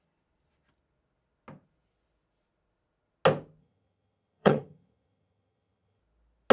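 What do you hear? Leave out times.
Sharp wooden knocks of a carob-wood mallet being struck down against the workbench board to seat its head on the handle: one lighter knock.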